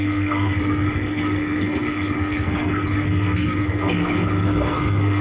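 Aquarium filter pump running: a steady low hum with water trickling. A single sharp click near the end.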